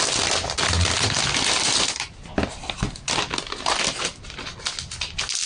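Clear plastic sleeve crinkling as hands work a spiral-bound desk calendar out of it: a dense rustle for about two seconds, then quieter, scattered crackles.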